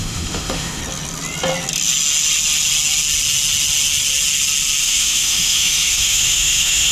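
Rear freehub of a Fnhon Blast folding bike's Deca wheel buzzing as the wheel spins freely on a stand. The pawls ratchet so fast that they blur into a steady, even buzz. It starts suddenly about one and a half seconds in, after a couple of light clicks.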